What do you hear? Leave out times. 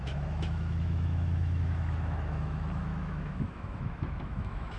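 A Dodge Ram 3500 pickup's 5.7-litre gas V8 runs as the truck drives, swelling several times with throttle.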